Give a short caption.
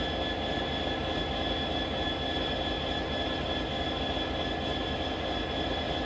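Steady train engine drone at a railway station.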